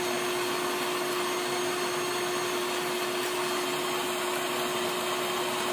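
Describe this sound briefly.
Electric hand mixer running at a steady speed, its beaters whisking eggs in a stainless steel bowl until foamy: a constant motor whine with one strong hum.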